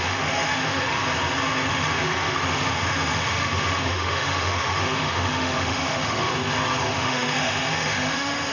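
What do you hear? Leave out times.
Dirt Super Late Model race cars' V8 engines running at speed around the oval: a dense, continuous drone with engine notes wavering up and down as the cars pass.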